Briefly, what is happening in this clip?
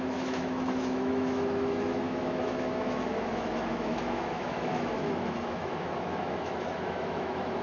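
Scania K230UB single-deck bus heard from inside the passenger saloon while under way: a steady engine drone with whining tones that slowly rise and fall as the bus changes speed.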